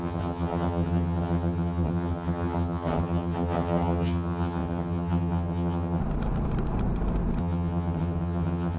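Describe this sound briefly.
Loud, steady truck-cab noise on the move.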